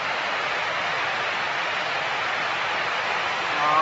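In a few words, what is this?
call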